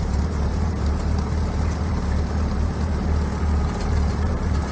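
International Harvester crawler dozer's diesel engine running steadily as the machine is driven at low speed, a deep, even throb with a slight regular pulse.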